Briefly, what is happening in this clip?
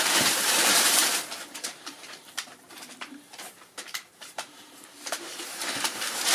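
Packing material rustling and crinkling as hands dig through a cardboard shipping box, in two long stretches. Quieter clicks and knocks of handling come in between.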